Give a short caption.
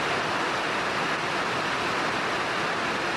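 Steady, even rushing noise that does not change, with no distinct events in it.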